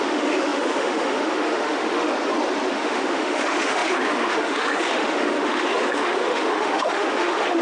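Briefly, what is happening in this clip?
River water rushing and splashing around a camera held at the surface by a swimmer in a swift current, sped up to double speed. It is a steady rush.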